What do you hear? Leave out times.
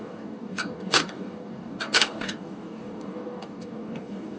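Metal hand tool clicking and tapping against a metal TV chassis while a stubborn grommet is worked into its mounting hole.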